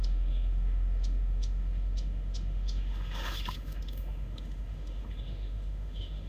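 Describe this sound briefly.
Water trickling and dripping.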